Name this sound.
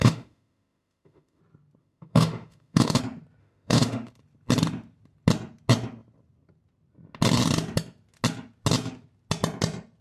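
electric arc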